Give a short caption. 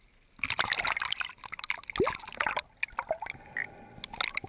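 Sea water splashing and sloshing in irregular loud bursts at the surface.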